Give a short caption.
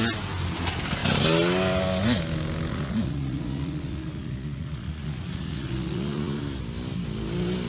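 Several enduro motorcycles riding past one after another on a dirt track, their engines revving up and falling back as they accelerate and shift.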